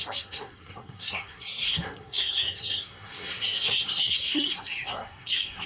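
A litter of Kanni puppies whining and squeaking, with many short, high-pitched calls overlapping, busier from about one and a half seconds in.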